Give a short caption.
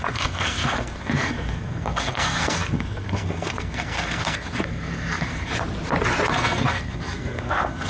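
Clear plastic sleeve pages of a sticker-storage binder crinkling and rustling as they are flipped and sticker sheets are slid in and out, with scattered light clicks.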